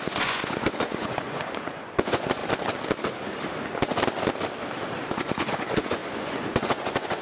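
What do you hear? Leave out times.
Aerial fireworks going off in a rapid, continuous barrage, a dense string of bangs that barely lets up.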